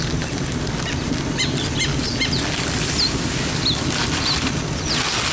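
Wild birds calling: a few short chirps about two seconds in, then a series of brief, falling whistled notes. A plastic bag rustles near the end.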